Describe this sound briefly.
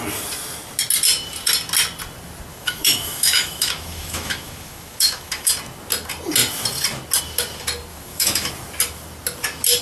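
Irregular metal clicks and clinks of hand tools working the exhaust head pipe and its fasteners at the cylinder head of a Yamaha XS650, some in quick runs, as the pipe is seated and bolted in place.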